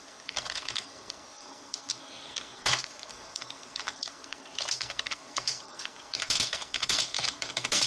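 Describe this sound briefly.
Keys of an RGB-backlit Corsair computer keyboard clicking under fast typing, in quick flurries of keystrokes broken by short pauses.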